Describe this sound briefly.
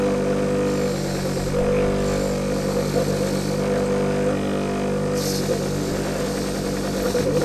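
Bench grinder running steadily with a wire wheel, a chisel blade pressed against the wheel now and then to strip rust and old glue.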